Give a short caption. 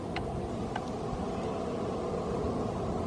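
Boeing 747-400's four turbofan engines on final approach, a steady low rumble.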